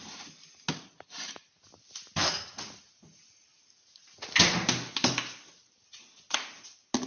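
Kitchen handling sounds: a plastic lidded bowl lifted out of a refrigerator, the fridge door closing, and the bowl set down on a countertop. A series of separate knocks, thuds and rustles, loudest about five seconds in.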